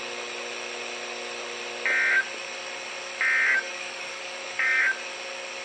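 NOAA Weather Radio's SAME end-of-message signal: three short, identical bursts of warbling data tones, about a second and a half apart, over a faint steady hum.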